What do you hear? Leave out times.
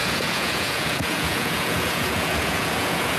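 Bachmann model train running on plastic track.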